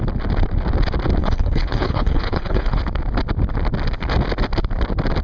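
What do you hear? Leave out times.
Gale-force wind buffeting the microphone, a loud, gusty rumble with irregular blasts, over the noise of heavy surf breaking on the rocks.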